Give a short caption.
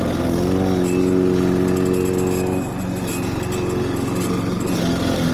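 Brute walk-behind lawn mower's small single-cylinder engine running steadily while cutting tall grass.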